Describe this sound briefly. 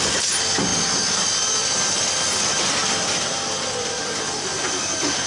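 Electric Heil side-loader garbage truck working its automated arm: a steady high electric whine from the motors and hydraulic pump, broken by repeated clanks and bangs as the arm grabs, tips and sets down a plastic recycling cart and the lid and contents knock about.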